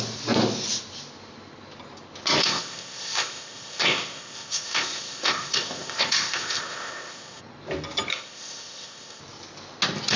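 Samsung convection microwave door being opened and a metal baking tray being put inside, with scattered knocks and clunks as the tray is handled, then the door shut with a loud clunk near the end.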